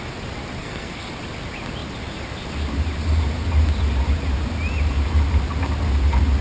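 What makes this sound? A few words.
wind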